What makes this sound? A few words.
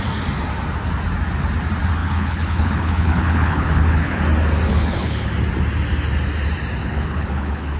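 traffic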